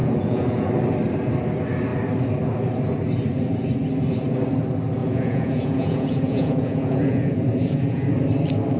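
Steady low rumble of a slowly moving vehicle, with faint, evenly repeating insect chirps high above it.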